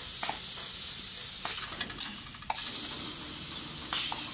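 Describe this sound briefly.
Automatic spray-painting machine's gantry-mounted spray gun hissing steadily as it atomises paint over wooden kitchen cabinet door panels.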